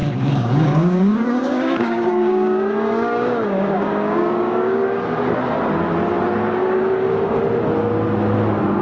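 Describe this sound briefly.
Ferrari LaFerrari's V12 and a Ferrari 458 Speciale's V8 launching together from standstill at full throttle, engine pitch climbing through gear after gear with a drop at each upshift.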